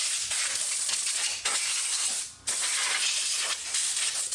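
Compressed-air blow gun hissing as it blasts brake dust out of a ute's exposed front brake, in two long blasts with a short break about two and a half seconds in.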